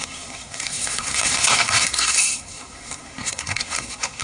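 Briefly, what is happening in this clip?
Corrugated cardstock sheets being turned over and handled, a papery rustle broken by several sharp snaps as the stiff sheets flip and drop.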